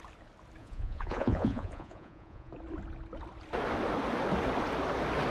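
Canoe on a river, its paddle splashing and knocking in the water, with a few splashes about a second in. About three and a half seconds in, the sound switches abruptly to a steady, louder rush of noise.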